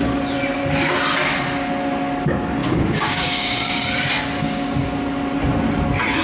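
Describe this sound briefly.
Haas OM-2A CNC vertical mill running: a steady mechanical whine made of several held tones.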